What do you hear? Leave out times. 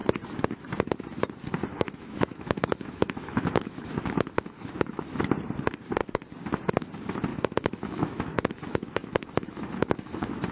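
Fireworks display.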